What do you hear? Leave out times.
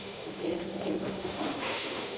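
Vertical form-fill-seal packing machine running with popcorn.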